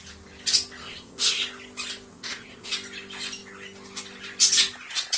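Pet budgerigars chattering in short, scratchy chirps and squawks, a fresh burst every half second or so, as a courting pair does when flirting. Under them is a low steady hum that cuts off about five seconds in.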